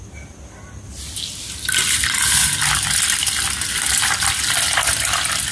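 Water poured in a stream from a vessel into a stainless-steel bowl of washed black rice to soak it, splashing onto the rice. The sound is faint, grows fuller about two seconds in and stops suddenly near the end.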